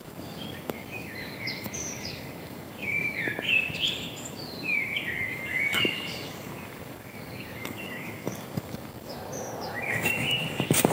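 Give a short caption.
Small birds chirping and twittering in short clusters of quick high notes, on and off throughout, with a few faint knocks between them.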